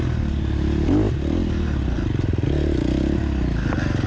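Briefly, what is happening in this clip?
Off-road racing dirt bike engine revving up and down again and again under hard riding.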